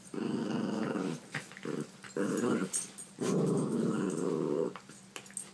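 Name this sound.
puppy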